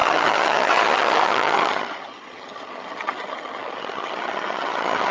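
Pickup trucks passing by: a rush of tyre and wind noise with no clear engine note. It fades out about two seconds in, then builds again as another truck approaches.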